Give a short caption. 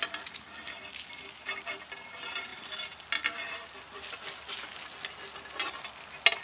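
Bacon weave sizzling and popping in its grease on a hot griddle. Now and then a sharp click or clink is heard as a wire grill rack is slid over the bacon and set against the griddle.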